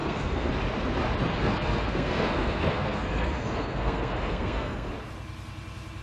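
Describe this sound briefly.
HO scale model freight train rolling past, a steady rumble and clatter of wheels on the track.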